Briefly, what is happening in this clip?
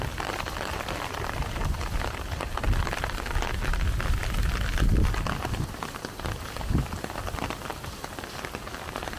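Steady rain falling.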